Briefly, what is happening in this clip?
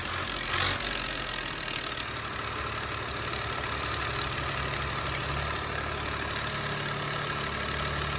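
Swaraj 744 FE tractor's three-cylinder diesel engine running steadily at low revs.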